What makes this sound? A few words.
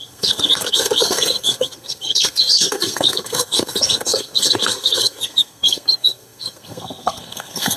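chicks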